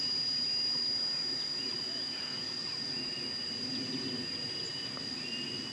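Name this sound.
bird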